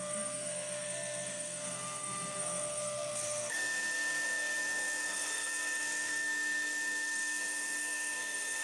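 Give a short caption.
CNC router spindle cutting an aluminum plate: a steady high whine over a hiss.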